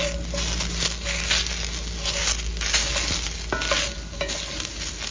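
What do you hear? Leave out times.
Vegetables sizzling in a hot cast iron skillet over a charcoal grill.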